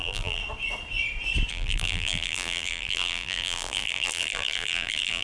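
Chickens clucking and chirping, with a busy run of short high notes that grows denser in the second half. Dull thumps come at the start and again about one and a half seconds in.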